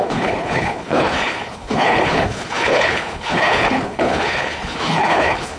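A woman breathing hard from exertion, with sharp, audible breaths about once a second.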